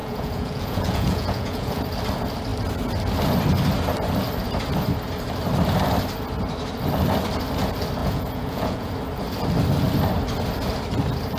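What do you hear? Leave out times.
Kanto Railway city bus heard from inside the passenger cabin as it drives: engine and road rumble with a steady hum.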